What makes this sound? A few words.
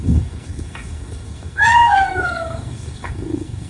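cat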